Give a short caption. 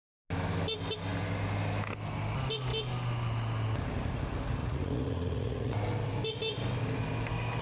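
Motorcycle engine running steadily while riding on a wet road.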